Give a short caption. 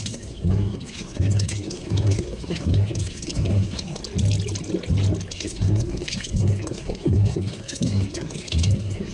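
Running water and hands splashing and rubbing water onto a face at a sink.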